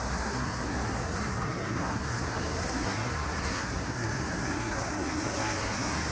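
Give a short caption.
Kawasaki Ninja 400's parallel-twin engine running at steady cruising revs, its note rising and falling gently through the bends, under heavy wind noise from riding at speed.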